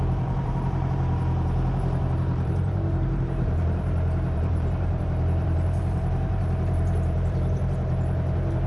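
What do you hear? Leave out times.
Air-cooled Deutz diesel tractor engine running steadily, heard from the driver's seat while the tractor drives across the field.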